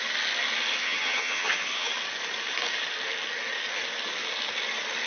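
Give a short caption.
Small DC gear motors of two line-following robot kit cars whirring steadily as they drive, with a few faint clicks.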